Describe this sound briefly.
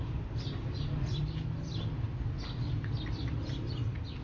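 Small birds chirping over and over in quick, short downward chirps, over a loud steady low rumble.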